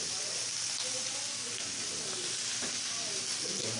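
Meat and shiitake mushrooms sizzling on a tabletop grill: a steady hiss, with a few light clicks.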